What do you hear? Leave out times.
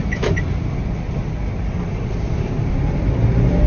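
Road noise heard inside a moving car.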